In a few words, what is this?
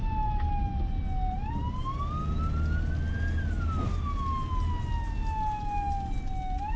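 siren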